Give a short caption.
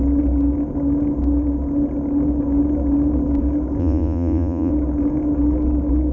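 Bicycle rolling along a paved path, heard from a camera on the bike.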